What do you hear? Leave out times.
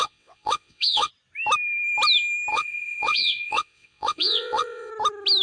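White-breasted waterhen calls, given as the female calling the male to lure waterhens.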